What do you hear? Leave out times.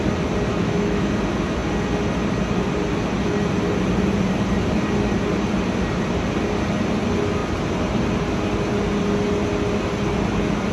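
Steady hum and fan noise from a double-deck TGV inOui (TGV Duplex) standing at the platform, its ventilation and onboard equipment running, with a low two-toned hum that holds even throughout.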